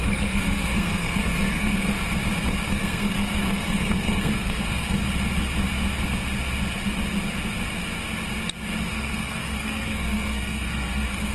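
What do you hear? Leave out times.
Cessna 172's engine and propeller running during the roll along the runway, heard from a camera on the wing with wind noise.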